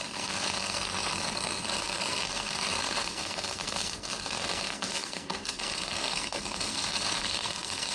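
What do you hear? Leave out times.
Flux-cored wire-feed (MIG) welder arc crackling as a first pass is laid along a crack in a steel deck.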